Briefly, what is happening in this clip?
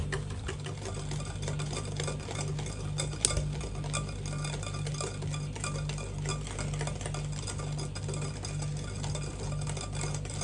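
Hand wire whisk beating a creamy cake mixture in a glass bowl.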